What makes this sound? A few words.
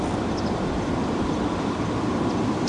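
outdoor ambience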